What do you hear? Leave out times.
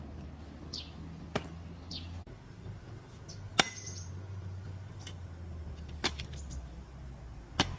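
Metal hoe blade chopping into dirt in irregular single strikes, while small birds chirp.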